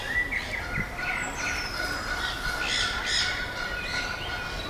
local and exotic birds vocalisations, just behind the zoological gardens fence
14 May 2011, 11:45